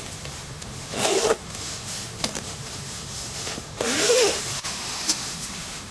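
A zipper pulled twice, two short rasping strokes about three seconds apart, with a few faint clicks between them.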